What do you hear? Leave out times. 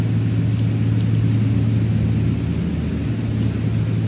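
A steady low hum made of several held tones, swelling and dipping slightly, over a constant hiss.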